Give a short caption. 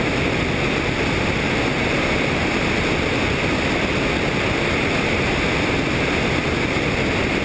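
Steady noise of a helicopter in flight, its engine and rotor mixed with wind rushing over the microphone, unchanging throughout.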